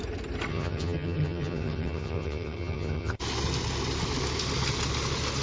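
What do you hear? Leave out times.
Concrete mixer truck's engine running steadily while wet concrete pours down from above and splashes into the footing formwork.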